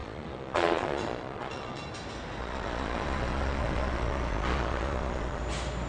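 Truck assembly-line machinery: a sharp metal clank about a second in, then a low steady rumble that starts about two and a half seconds in, with a short hiss near the end.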